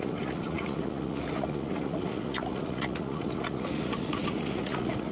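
Two people chewing mouthfuls of cheesesteak sandwich, with scattered small wet mouth clicks, over a steady low rumble in a car cabin.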